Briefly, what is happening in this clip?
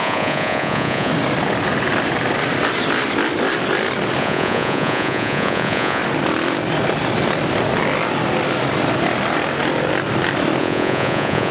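Many off-road trail motorcycles riding past slowly in a procession, their engines running together in a dense, steady drone, with individual bikes revving up and down.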